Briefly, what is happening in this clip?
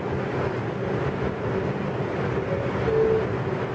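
Bombardier R142 subway train idling at the platform, its ventilation and electrical equipment humming steadily.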